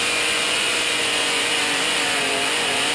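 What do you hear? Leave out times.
UMP dirt modified's V8 engine, heard close behind the car.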